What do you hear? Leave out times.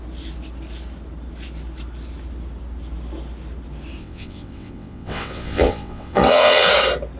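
Kitchen handling sounds.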